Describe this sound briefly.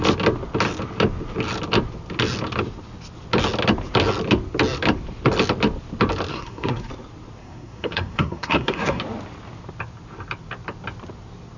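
Hand ratchet with a 21 mm socket clicking in runs of quick ticks, with short pauses between strokes, as it tightens the steering wheel's retaining nut onto the steering shaft.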